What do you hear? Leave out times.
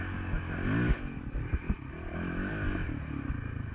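Small Honda dirt bike engine running under way, revving up and falling back again and again as the throttle opens and closes, with rattles and knocks from the bike bouncing over rough trail.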